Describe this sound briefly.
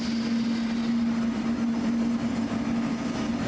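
Rolls-Royce Trent 7000 jet engines of a taxiing Airbus A330-900 running.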